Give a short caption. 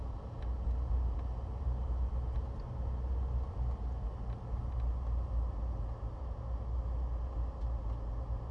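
A 2015 Volvo 670 semi truck driving, heard from inside the cab as a steady low rumble of engine and road noise.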